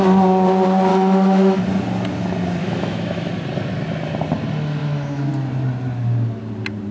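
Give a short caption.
Small hatchback race car's engine revving hard, its pitch climbing and dropping again and again as it shifts and lifts through the slalom course.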